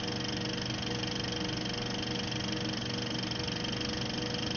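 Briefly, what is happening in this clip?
A steady machine hum, as from a small motor running evenly, holding several fixed tones at once.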